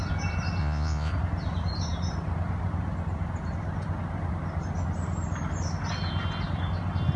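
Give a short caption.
A narrowboat's engine running steadily with a low, even hum. Small birds chirp over it several times.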